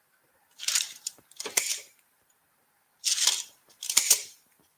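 Scissors snipping through kebab skewers, four crisp cuts in two pairs, shortening the skewers.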